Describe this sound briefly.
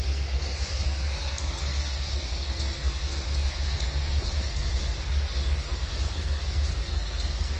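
A large flock of starlings chattering in the trees.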